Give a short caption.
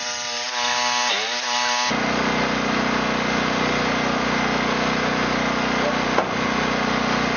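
Electric miter saw cutting blocks from spruce lumber.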